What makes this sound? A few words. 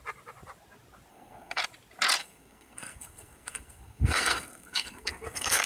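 dog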